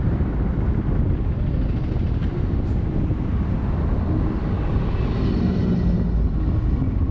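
Steady low rumble of road and wind noise from a moving vehicle in traffic, swelling a little about five and a half seconds in.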